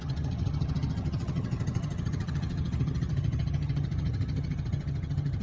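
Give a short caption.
Yamaha Viking VI 700 side-by-side's single-cylinder engine idling steadily.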